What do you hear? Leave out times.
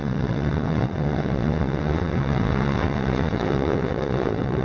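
Automatic tunnel car wash heard from inside the car.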